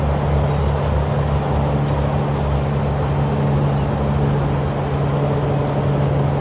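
A small engine running steadily nearby, a low even hum with a constant pitch.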